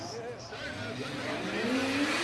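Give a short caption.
Rock bouncer buggy's engine held at high revs as it climbs a steep rock face.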